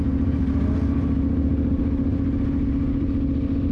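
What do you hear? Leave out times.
Motorcycles riding past in a column, engines running in a steady drone.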